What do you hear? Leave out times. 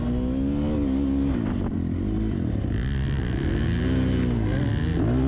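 Dirt bike engine revving hard as the bike is ridden through deep sand, its pitch climbing and dropping again and again with throttle and gear changes.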